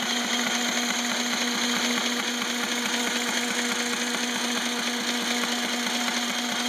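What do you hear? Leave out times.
Faltex 711 paper folder running and z-folding sheets: a steady mechanical whir with a constant hum and a fast, even clatter of paper feeding through.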